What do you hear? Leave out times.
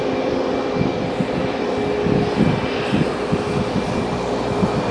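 Boeing 737-8 MAX's CFM LEAP-1B turbofan engines running at idle.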